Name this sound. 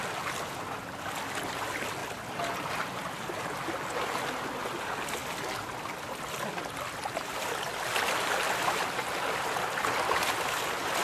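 water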